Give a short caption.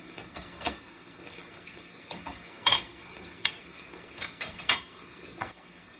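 Plates, steel pots and pans clinking and knocking against each other as they are handled in a stainless steel sink and set into a dishwasher's wire racks.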